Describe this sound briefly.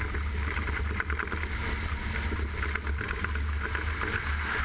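Grumman Ag Cat biplane's engine and propeller running steadily on a landing approach, mixed with heavy wind rush over the boom-mounted camera.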